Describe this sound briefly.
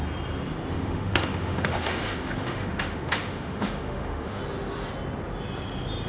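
Chalk and cloth worked on a small plastic-framed chalk slate.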